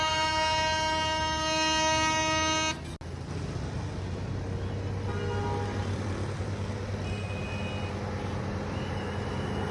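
A vehicle horn held in one long steady blast that cuts off about three seconds in. After it, the low steady running of the Mercedes-Benz Actros tractor unit's diesel engine as it hauls an oversize load at walking pace. A few faint short horn toots come from the surrounding traffic.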